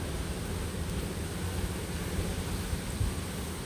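Steady hiss of hot oil frying dried snakeskin gourami in a pan over a gas burner, with a low rumble underneath.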